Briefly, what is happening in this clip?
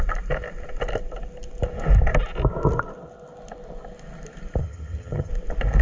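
Underwater sound of a diver moving through the water: two spells of rushing, sloshing water with clustered clicks and knocks close to the camera.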